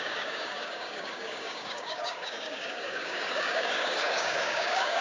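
Audience laughing, growing a little louder toward the end.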